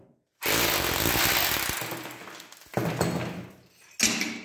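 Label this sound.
rotary hammer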